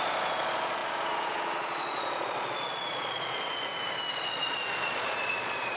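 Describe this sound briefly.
A DB class 218 diesel locomotive heard up close.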